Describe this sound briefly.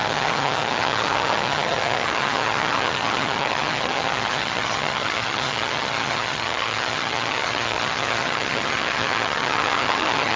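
Shallow creek water flowing over a rocky riffle: a steady, even rush of water that does not change.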